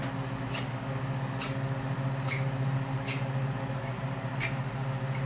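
Flint striker rod scraped with a metal striker, six short rasping strikes about a second apart, sparks thrown at shaved WetFire tinder that has not yet caught.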